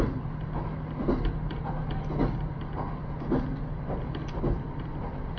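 Inside a KiHa 54 diesel railcar running at speed: a steady low diesel drone, with the wheels clacking over rail joints about once a second.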